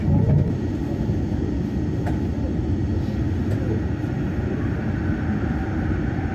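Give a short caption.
Yongin EverLine light-metro train running with a steady rumble on its elevated track.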